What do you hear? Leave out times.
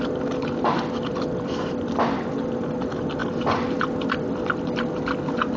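Rottweiler biting into a raw egg on concrete, crunching the eggshell and licking at the contents, with many small irregular clicks and crackles. A steady low hum runs underneath.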